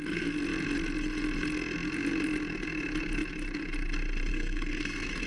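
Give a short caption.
Enduro motorcycle engine running under way on a woodland trail, its note rising and falling as the throttle is opened and eased.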